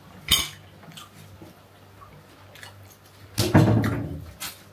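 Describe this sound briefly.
Tableware clinking: a fork and plates tapped and scraped during a meal, in scattered light clicks.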